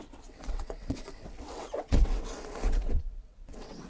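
Corrugated cardboard shipping case being handled: flaps rustling and scraping, with a few knocks and dull thumps about two seconds in, as the case is lifted off the stacked boxes of cards.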